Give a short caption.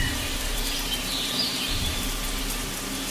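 Outdoor nature ambience.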